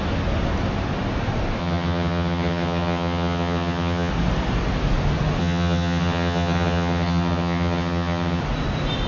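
Steady ambient background noise dominated by a low rumble, with no distinct events.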